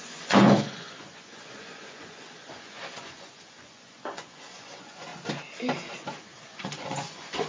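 One sharp knock a little under half a second in, followed by several lighter knocks and scrapes as a vivarium's furnishings and pieces of cork bark are handled.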